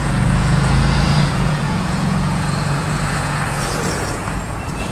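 Steady low background rumble with a hum that swells during the first two seconds. About four seconds in there is a faint scratch as a pencil is drawn along a plastic ruler on paper.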